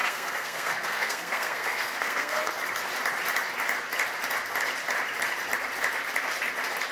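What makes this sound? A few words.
audience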